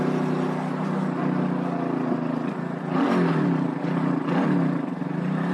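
Vitacci XMT 250 motorcycle engine running at low road speed as the bike slows. Its note dips and rises twice in the second half.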